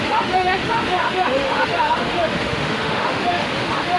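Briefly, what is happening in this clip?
Steady rushing of a river in sudden flood, with many people talking and calling over it.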